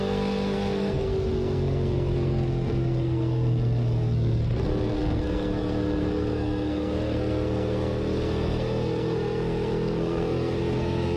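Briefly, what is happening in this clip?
Very loud in-car sound of an ACT Late Model stock car's V8 at racing speed.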